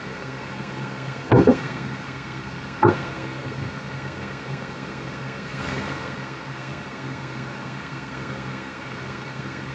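Stemmed beer glass set down on a table: a sharp knock about one and a half seconds in, a smaller one right after, and another knock about a second and a half later, over a steady low hum.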